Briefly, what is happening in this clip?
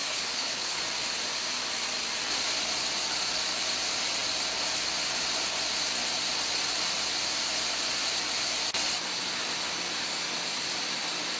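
Steady industrial machine noise from syringe-making and assembly machinery, a dense hiss with a faint whine running through it. Its tone shifts slightly a few times.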